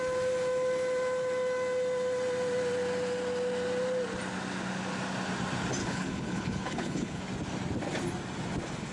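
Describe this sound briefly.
A steam locomotive's whistle, Flagg Coal Co. No. 75, blows a single steady tone in long, long, short, long blasts, the last long one cutting off sharply. Under and after it, the passenger cars clatter and rumble past over the rail joints.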